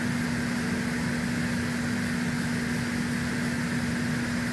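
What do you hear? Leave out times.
Steady mechanical hum with one constant low tone over an even hiss, unchanging throughout.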